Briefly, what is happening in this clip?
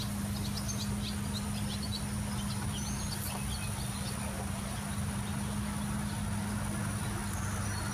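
Outdoor ambience.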